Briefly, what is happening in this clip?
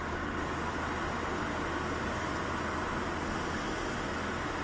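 Lotus Elise driving at road speed, heard from inside its cabin: a steady engine drone under road and wind noise.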